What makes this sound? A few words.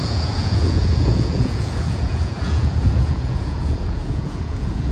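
vehicle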